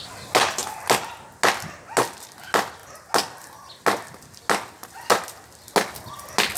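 Hand hammer striking the base of a concrete post, about a dozen sharp blows at a steady pace of a little under two a second. The blows are chipping away the cracked, crumbling concrete at the foot of the post to weaken it for felling.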